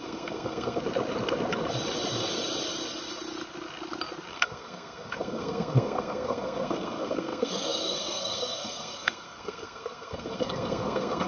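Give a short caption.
Scuba diver breathing through a regulator underwater.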